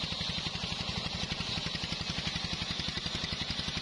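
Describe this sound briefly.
Homemade engine-driven circular sawmill running steadily, its large blade turned by V-belts, ripping sengon logs into boards. The engine's even firing and the blade's cutting noise are constant and unbroken.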